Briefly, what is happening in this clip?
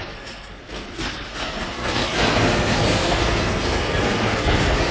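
A ship's lifeboat grinding and crunching against a steel crane structure.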